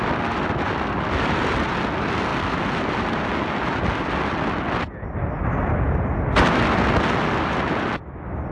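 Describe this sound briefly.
Wind rushing over the microphone with the running noise of a passenger train at speed, heard from the side of a moving coach.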